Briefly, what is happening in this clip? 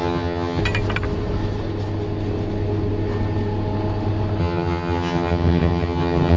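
Ski chairlift loading-terminal machinery running.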